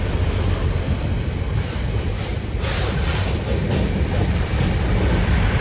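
Class 56 diesel locomotive's Ruston-Paxman 16-cylinder engine running with a steady low drone as the rail head treatment train moves, with a few sharp clanks about halfway through.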